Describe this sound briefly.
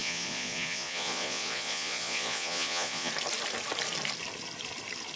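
Fish pieces frying in hot oil in an iron kadai.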